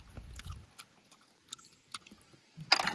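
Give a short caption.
A person eating roasted snails, sucking and slurping the meat out of the shells and chewing, with light clicks of snail shells knocking together.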